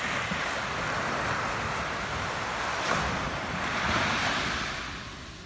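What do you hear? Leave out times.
A wave washing in on the beach.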